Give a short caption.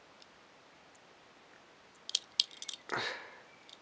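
Mostly quiet.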